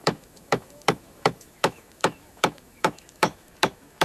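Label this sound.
hammer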